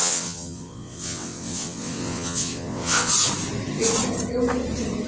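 Paper rustling as the pages of a paperback textbook are flipped over by hand, in several short rustles with the loudest about three seconds in.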